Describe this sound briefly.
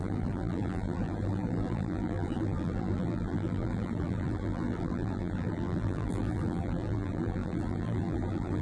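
Airliner cabin noise in flight.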